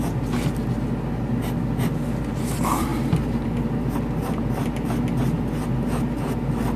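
Mechanical pencil lead scratching on paper in many short strokes, sketching the edges of a box and an ellipse inside it.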